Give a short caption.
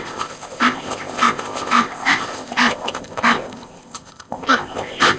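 Duck quacking.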